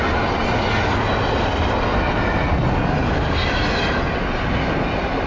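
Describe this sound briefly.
Double-stack container cars of a CSX intermodal freight train rolling past at speed, a steady rolling rattle of wheels on rail.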